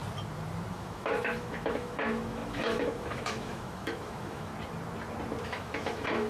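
Heavy-gauge steel wood stove clanking as a steel pipe piece is knocked and fitted into it: about eight sharp metal knocks, most followed by a short ringing hum from the stove's steel body, the loudest about two, two and a half and six seconds in.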